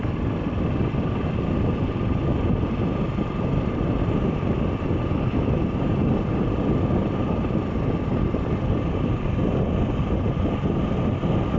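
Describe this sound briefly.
Motorcycle engine running steadily while ridden.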